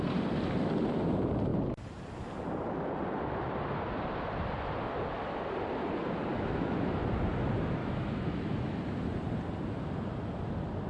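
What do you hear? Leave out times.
Ocean surf breaking and washing up over a pebble beach, with wind on the microphone.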